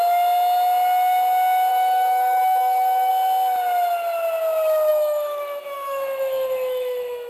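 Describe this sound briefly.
Civil-defense air-raid siren wailing.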